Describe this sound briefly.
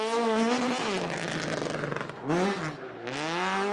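Ford Escort Mk2 rally car's 2.5-litre Millington engine revving hard. Its pitch climbs and drops again and again with the gear changes and lifts of a stage run, and the sound rises and falls as the car comes and goes.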